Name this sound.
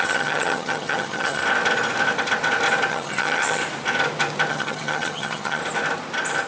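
bird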